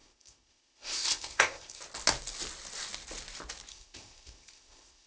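Trading-card box packaging being handled and opened: crinkling wrapper and cardboard rustle with several sharp snaps, starting about half a second in and fading near the end.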